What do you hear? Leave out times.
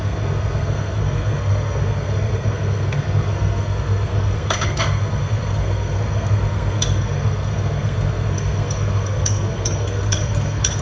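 Steady low hum of a kitchen extractor fan running over a gas hob while a pot simmers.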